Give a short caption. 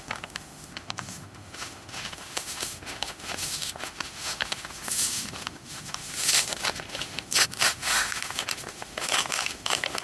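Plastic food packaging crinkling and tearing as it is handled and opened.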